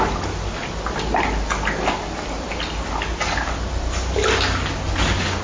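A hand sloshing and stirring liquid in a plastic bucket, with irregular small splashes and clicks.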